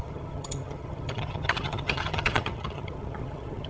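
Typing on a computer keyboard: a quick run of keystrokes in the middle, with a couple of separate clicks before and a few after.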